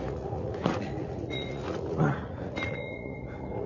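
Denim rustling and metal studs clinking as a spiked and studded denim vest is pulled off over the head, with a short falling vocal grunt about two seconds in.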